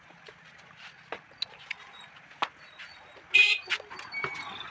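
Scattered light knocks and clicks of a truck tyre and its inner tube being handled, with one short loud blast about three and a half seconds in.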